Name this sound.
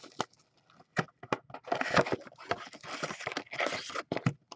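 card pack wrapper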